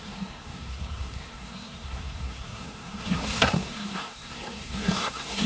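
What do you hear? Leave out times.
Spice masala frying in a large aluminium pot.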